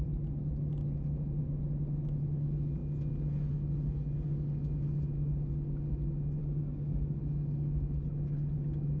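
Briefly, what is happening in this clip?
Airbus A320 cabin noise on the ground, engines at idle: a steady low hum over a rumbling drone.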